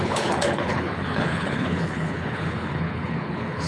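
Schindler passenger lift car travelling between floors: a steady low rumble and hum of the moving car, with a few faint clicks in the first second.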